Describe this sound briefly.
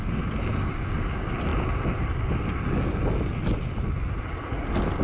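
Steady wind rushing over the microphone of a camera on a moving bike, with road noise underneath.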